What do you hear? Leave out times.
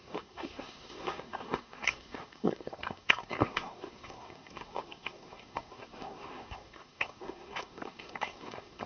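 A person chewing crunchy food close to the microphone, with many sharp, irregular crunches and bites.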